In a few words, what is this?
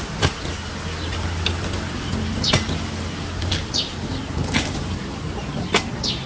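hoe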